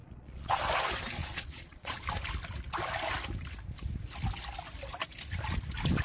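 Hands swishing and squeezing through a tub of water mixed with rice bran and makgeolli, stirring it so the mix dissolves. The water splashes and trickles in irregular bursts.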